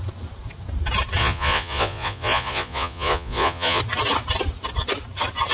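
Rhythmic rasping, scraping strokes, about four a second, starting about half a second in.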